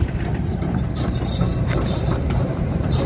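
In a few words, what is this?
engine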